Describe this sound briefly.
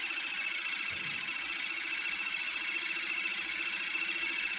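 Cordless 18 V electro-hydraulic crimping tool running its motor-driven pump to close the crimping die on a cable lug: a steady high-pitched whine over a low hum.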